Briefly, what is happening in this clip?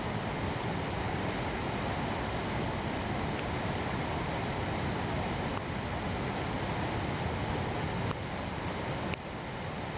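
Floodwater in a swollen creek rushing and churning through whitewater rapids: a loud, steady, even rush of water.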